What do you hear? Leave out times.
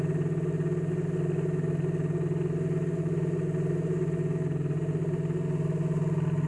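Steady mechanical hum at a constant low pitch, like an engine or motor running evenly, with no change throughout.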